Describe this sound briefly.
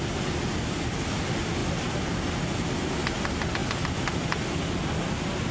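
Steady rumble of a motorboat's engine under way, mixed with rushing wind and water noise.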